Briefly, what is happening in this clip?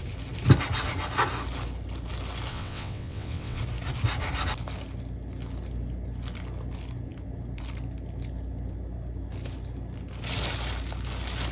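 Chef's knife sawing through a seaweed-wrapped gimbap roll on a wooden cutting board: repeated rasping strokes.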